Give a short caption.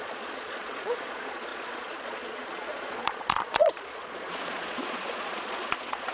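Steady rushing of a shallow stream.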